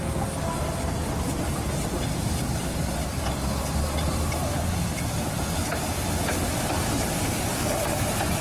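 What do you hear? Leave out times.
Small narrow-gauge steam locomotive hissing steam, with the running of the train on the rails and a few sharp clicks.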